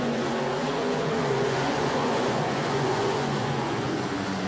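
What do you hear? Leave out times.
A field of IMCA Modified dirt-track race cars running at speed, their V8 engines overlapping in a steady loud drone whose pitch wavers up and down as cars pass.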